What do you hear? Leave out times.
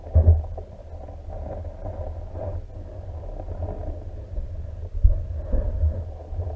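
Muffled underwater sound picked up by a camera in a waterproof housing.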